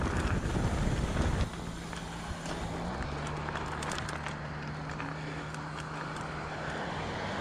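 Wind on the microphone and rough tyre rumble as a mountain bike rides a dirt trail, dropping after about a second and a half to a quieter, steady hum of its tyres rolling on asphalt.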